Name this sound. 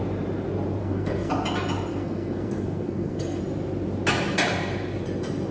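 metal clank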